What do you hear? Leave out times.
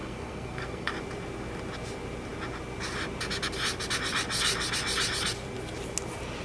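A felt-tip marker scrubbing quickly back and forth on paper as an area is coloured in. The faint scratchy strokes come in short stretches with pauses.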